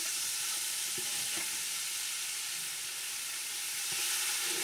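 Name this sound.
boiling curry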